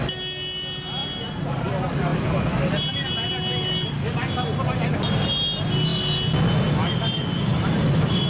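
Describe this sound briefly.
Busy street ambience: several people talking at once over motor traffic.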